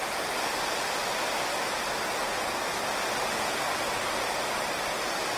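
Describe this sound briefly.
Steady rain falling on a wet street: an even hiss with no single drops or other sounds standing out.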